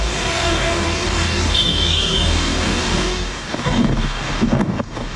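Wind buffeting the microphone over a motorbike engine running, as on a ride. There is a short high tone about two seconds in, and a few knocks near the end as the noise dips.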